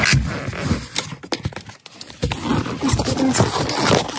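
Phone being handled and fitted into a mount inside a pickup's cab: rubbing and handling noise on the microphone, with a sharp knock just after the start and two more near the end.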